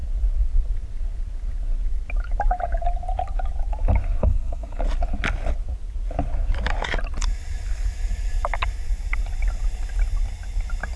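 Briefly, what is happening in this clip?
Muffled low rumble of water moving past an underwater camera housing, with scattered knocks and clicks.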